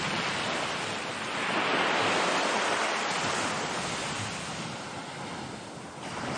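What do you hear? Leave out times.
Small waves washing onto a sandy shore of a calm sea, swelling and falling in slow surges.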